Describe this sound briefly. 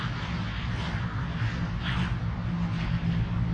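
Navy Blue Angels F/A-18 jet engines running as the jets roll on the runway for takeoff: a steady low rumble with a rougher, wavering hiss on top that swells several times.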